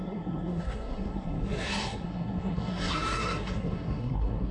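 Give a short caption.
FPV freestyle quadcopter's motors and propellers whining in short bursts that rise and fall in pitch with the throttle, several times, over a steady rumble of wind on the microphone.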